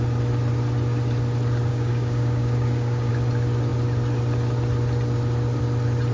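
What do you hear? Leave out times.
Dolphin robotic pool cleaner's motor and pump humming underwater as it crawls along the pool floor: a steady low hum with a fainter higher tone, unchanging throughout.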